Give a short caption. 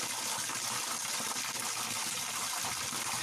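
Water from a garden hose pouring in a steady stream and splashing down.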